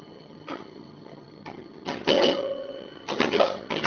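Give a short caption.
1976 Bally Hang Glider electromechanical pinball machine in play.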